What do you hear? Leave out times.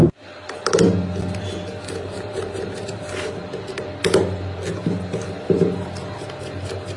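A screwdriver working the terminal screws of a small sealed lead-acid motorcycle battery, with clicks and knocks as the tool and battery are handled.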